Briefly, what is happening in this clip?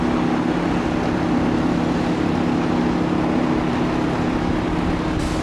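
Steady mechanical drone: an even rush of noise with a constant low hum beneath it, unchanging throughout.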